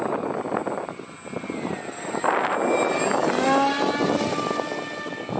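Electric motor and propeller of an RC foam MiG-29 model jet whining as it makes a low fly-by. The pitch drops about three and a half seconds in as the plane passes, then holds steady. Rushing wind noise on the microphone fills the first half.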